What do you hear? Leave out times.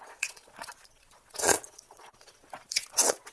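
Close-miked eating of hot and sour wide starch noodles.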